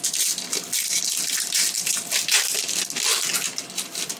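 Foil wrapper of a Pokémon TCG booster pack crinkling and crackling as it is torn open and handled, in irregular rustling bursts that die down near the end.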